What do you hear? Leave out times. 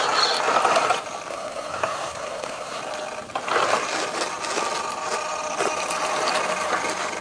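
Electric motor and gear drivetrain of a 1/10-scale RC crawler whining as it crawls, with tires grinding over loose dirt and rock.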